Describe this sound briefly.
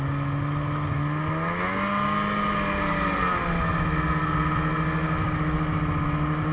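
Snowmobile engine running steadily under way, its pitch rising and falling briefly with the throttle a few times.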